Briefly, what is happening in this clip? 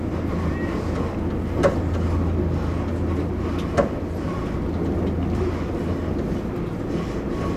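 Fujikyu limited express train running along the track, heard from inside: a steady low hum and rumble, with three sharp clicks spread through it.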